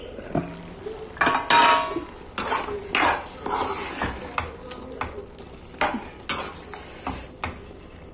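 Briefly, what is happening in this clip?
A steel spoon stirring chickpea curry in a dark metal pan: repeated clinks and knocks of the spoon against the pan, with two longer stretches of scraping and sloshing.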